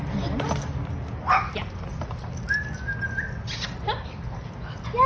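Puppy whining: a thin high whine about halfway through, then louder short whines that rise and fall in pitch near the end.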